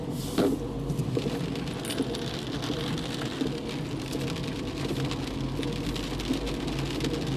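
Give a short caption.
Car driving in heavy rain, heard from inside: steady engine and tyre noise on the wet road with rain ticking on the body and windscreen.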